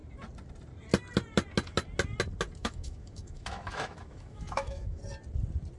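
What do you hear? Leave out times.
Clinking and scraping of metal cookware: a utensil striking and scraping metal bowls and a pot.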